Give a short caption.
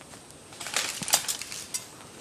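Airsoft guns firing.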